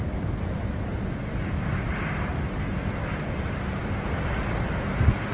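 Wind buffeting the microphone with a heavy rumble, over ocean surf washing ashore, the surf swelling about one and a half seconds in. A gust knocks on the microphone near the end.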